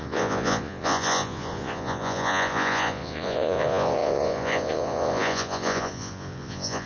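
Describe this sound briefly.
Skateboard rolling over concrete.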